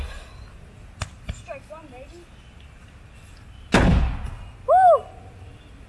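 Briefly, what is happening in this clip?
Thrown tennis balls striking something hard.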